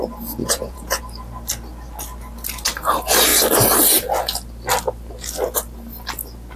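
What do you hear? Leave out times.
Close-miked chewing and mouth sounds of someone eating rice and beef masala curry by hand: many small wet clicks and smacks.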